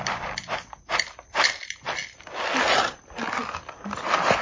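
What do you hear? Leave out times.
Dry cat kibble pouring from a bag into a wooden dish with a rattling hiss.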